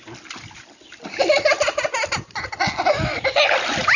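A young child laughing and giggling in repeated bursts, starting about a second in.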